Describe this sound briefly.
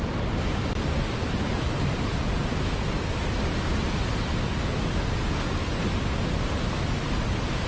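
Steady rush of fast-flowing river water.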